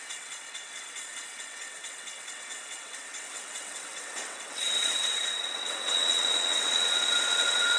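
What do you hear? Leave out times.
Wheel screech from a loaded Norfolk Southern coal train rounding the curved track.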